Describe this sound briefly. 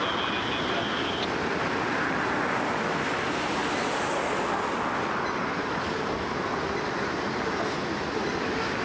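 Tank cars of a freight train rolling past, with a steady noise of steel wheels on rails.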